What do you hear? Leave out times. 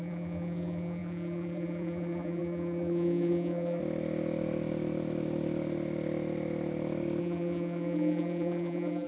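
Sinnis Hoodlum 125cc motorcycle engine under way, heard from the rider's seat.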